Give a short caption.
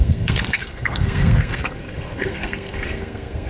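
Kayak paddle strokes in lake water: blades dipping and splashing, with water trickling and dripping off the blades, over bouts of low rumbling.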